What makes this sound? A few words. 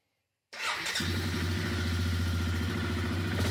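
ATV engine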